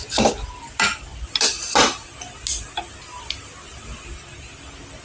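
Eating utensils clinking against a ceramic bowl of noodles: about seven sharp clicks, irregularly spaced, over the first three and a half seconds.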